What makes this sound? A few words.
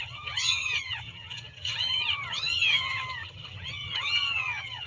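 kitten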